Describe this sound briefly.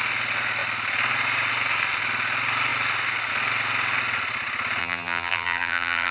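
ATV (quad bike) engine running steadily as it is driven slowly over rough ground.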